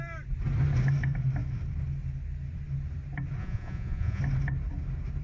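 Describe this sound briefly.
A steady low mechanical hum, like an engine running.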